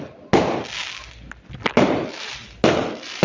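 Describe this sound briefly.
Fireworks going off in a rapid series.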